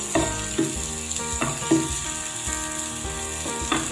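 Chopped onion and garlic sizzling in hot butter in a nonstick frying pan, stirred with a wooden spatula that scrapes the pan every half second or so.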